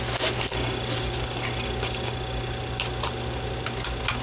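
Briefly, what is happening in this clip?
Scissors snipping paper in many short cuts, with paper being handled.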